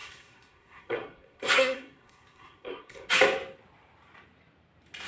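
Raw rice poured in small scoops into a plastic blender jar, a short rattling hiss of grains with each scoop, about seven in all with pauses between.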